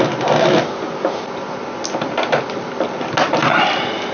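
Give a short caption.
Small Torx screwdriver turning screws and knocking against the metal and plastic suspension link mounts of an RC truck chassis.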